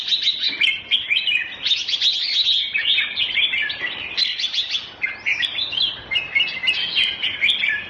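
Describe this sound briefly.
Red-whiskered bulbul (jambul) singing, a fast, almost unbroken run of loud chirpy, warbling phrases with a couple of brief pauses.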